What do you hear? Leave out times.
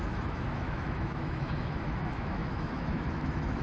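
Steady low rumble of outdoor city background noise picked up by a rooftop webcam microphone, mostly distant road traffic.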